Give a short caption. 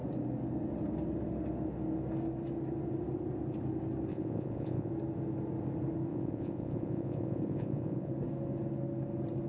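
Inside a KiHa 281 series diesel express train on the move: a steady engine drone with several tones that rise slowly in pitch as the train gathers speed.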